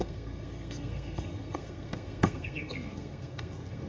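Outdoor basketball court ambience: a basketball thuds faintly about half a second in and more sharply about two and a half seconds in, with a brief bird chirp just after.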